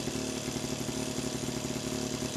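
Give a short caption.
Vintage Victa 18 rotary lawn mower's two-stroke engine running steadily on the spot.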